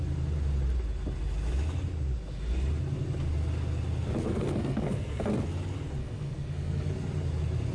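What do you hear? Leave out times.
Off-road vehicle's engine running steadily at low revs.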